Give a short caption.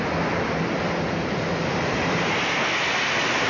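Rocket engine of a rocket-powered drag-racing bus firing with a loud, steady rushing noise.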